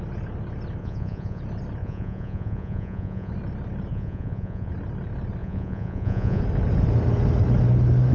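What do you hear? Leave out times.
Toyota Land Cruiser 70 driving at road speed: steady engine and road noise that jumps suddenly louder.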